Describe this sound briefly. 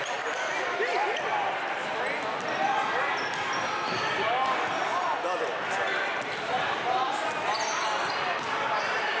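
Basketball being dribbled on a hardwood gym floor, amid the steady hubbub of many overlapping voices from players and spectators echoing in a large hall.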